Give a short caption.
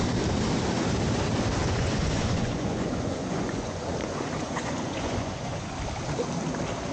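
Small mountain creek rushing steadily, with wind buffeting the microphone.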